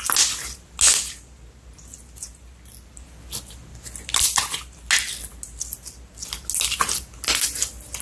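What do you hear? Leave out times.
Clear glitter slime being squeezed and pressed by hand, giving an irregular series of sharp wet pops and crackles.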